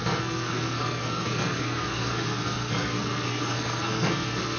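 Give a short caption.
Steady machine hum with a few constant tones, like a running fan or motor in a shop, with faint clicks of small metal parts being handled in the differential.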